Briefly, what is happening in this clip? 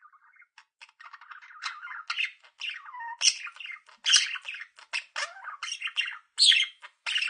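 Budgerigars warbling and chattering without a break, laced with many short, sharp chirps and squawks.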